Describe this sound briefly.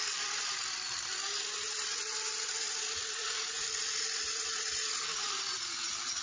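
Small corded angle grinder with an abrasive disc running steadily against a chrome-plated steel luggage rack, taking rust off it. Its motor whine wavers up and down in pitch as the disc is pressed into the metal and eased off.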